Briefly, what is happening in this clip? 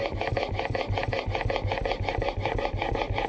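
Plane blade in a honing guide rubbed back and forth on a wet 1000-grit waterstone: a steady scraping in rapid, even strokes.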